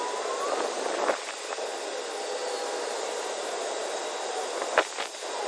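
Steady outdoor background noise, an even hiss with faint tones that rise and fall. About four and a half seconds in come two sharp clicks, the first the loudest sound in the stretch.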